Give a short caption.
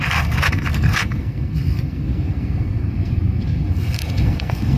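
Crunching footsteps on coarse gravel.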